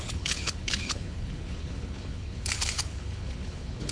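Quick bursts of camera shutter clicks, a few rapid frames at a time, over a low steady rumble. Three bursts come within the first second and another near the end.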